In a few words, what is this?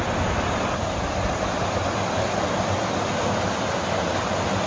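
waterfall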